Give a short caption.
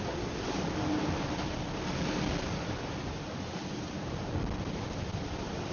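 Sea water rushing past the hull of an IMOCA 60 racing yacht under way at speed.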